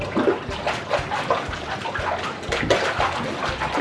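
Children's feet kicking and splashing in shallow pool water, in quick irregular splashes.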